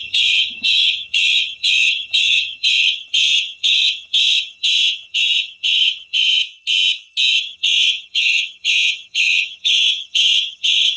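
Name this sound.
fire alarm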